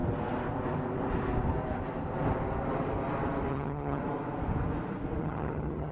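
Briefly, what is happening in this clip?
An engine drones steadily throughout, over a rough low rumble.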